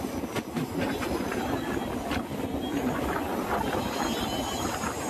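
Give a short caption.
Alleppey Superfast Express passenger train running along the track, a steady noise of the moving train and its wheels on the rails.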